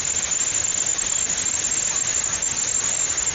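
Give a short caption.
Steady chirring of insects.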